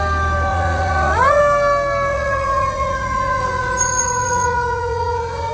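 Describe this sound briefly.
Fire engine siren sounding.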